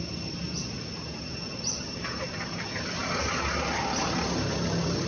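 Outdoor ambience: a steady high-pitched insect drone with a couple of short bird-like chirps. A broad rush of noise swells in about two seconds in and holds.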